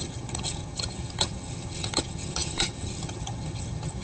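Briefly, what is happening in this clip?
Basketball trading cards and packs being handled and flipped through, with soft sliding and rustling and scattered sharp clicks and taps, over a steady low hum.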